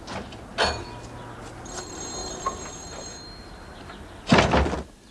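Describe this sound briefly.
Light footsteps and small taps.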